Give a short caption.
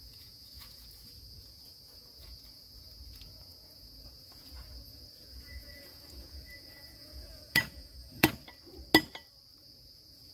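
Steady high-pitched insect chorus, crickets or cicadas, broken by about a dozen sharp knocks at irregular intervals, some coming in quick runs of two or three. The knocks are the loudest sounds.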